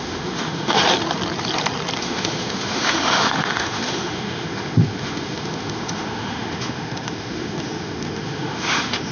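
Steady outdoor background noise with a few brief rustles, a sharp click about three and a half seconds in and a soft low thump a moment later.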